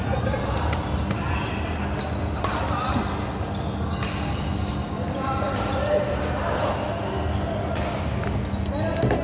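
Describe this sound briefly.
Badminton rackets hitting shuttlecocks in a rally, short sharp hits at irregular intervals, in a large indoor hall, with voices talking in the background.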